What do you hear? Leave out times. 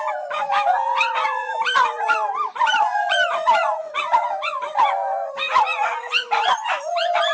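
Several miniature schnauzers howling in chorus.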